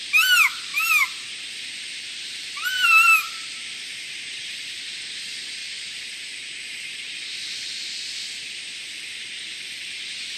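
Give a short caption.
A hunter's call for luring barking deer, blown with the hands at the mouth.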